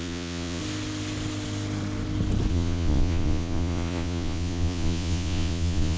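Outboard motor running steadily at speed on a long wooden piragua, with water spray hissing along the hull and wind buffeting the microphone. The wind and spray noise grows louder and rougher about two and a half seconds in.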